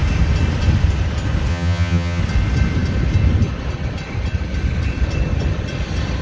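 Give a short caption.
Freight train of covered hopper cars rolling slowly past: a continuous low rumble of steel wheels on rail, with faint steady high-pitched tones running through it.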